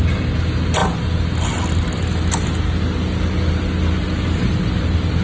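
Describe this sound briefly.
Steady low mechanical hum.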